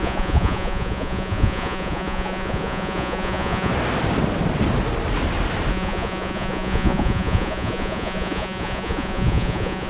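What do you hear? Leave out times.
Whitewater rapids rushing steadily around a raft running through them.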